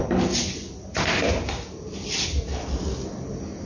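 A few short rustling and knocking handling sounds, about a second apart, as someone moves about at a kitchen counter.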